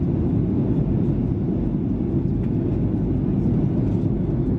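Steady low roar inside the cabin of a Boeing 737 jet airliner in flight, from the engines and the air rushing past the fuselage.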